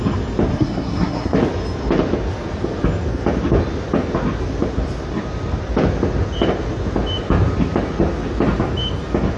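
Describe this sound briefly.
Fireworks display: a dense, continuous patter of shell bursts and crackling over a steady rumble.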